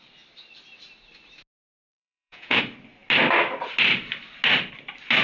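A run of about five loud bangs of something striking wood, roughly two-thirds of a second apart, starting about two and a half seconds in; before them, faint bird chirping.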